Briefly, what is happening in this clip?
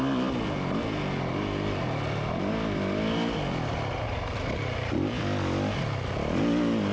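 Yamaha YZ450F dirt bike's single-cylinder four-stroke engine running hard as the bike is ridden, its pitch rising and falling over and over as the throttle is opened and closed.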